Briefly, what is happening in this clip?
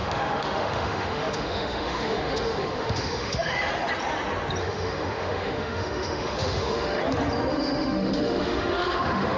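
Basketball bouncing on a hard tiled floor during live play, with players and onlookers calling out throughout; the sound echoes in a large hall.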